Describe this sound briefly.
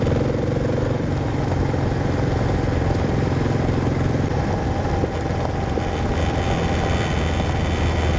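Kawasaki KLR650's single-cylinder four-stroke engine running as the motorcycle rides along a dirt road. Its note shifts several times as the speed changes.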